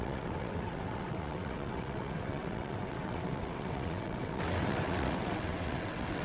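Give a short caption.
GWR Hall class 4-6-0 steam locomotive standing with a steady, loud hiss of steam over a low rumble.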